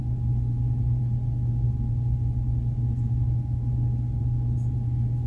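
A steady low hum with a faint, thin, higher tone held above it, unchanging throughout.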